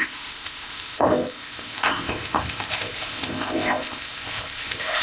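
Diced potatoes sizzling as they fry in a nonstick pan, stirred and scraped with a wooden spatula. Two sharp knocks stand out, about one and one and a half seconds in.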